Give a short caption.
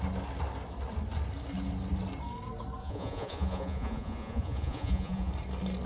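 Small electric motors and plastic gearboxes of remote-control construction toys whirring steadily as an RC dump truck tows an RC road roller on a cord.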